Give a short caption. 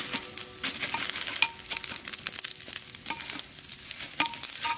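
A wood campfire crackling, with food sizzling in a blackened pot set in the flames. A knife stirs and scrapes inside the pot, giving a few short metallic clinks.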